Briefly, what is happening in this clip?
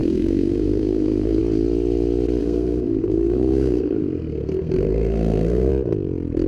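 Dirt bike engine running while riding, with some clatter.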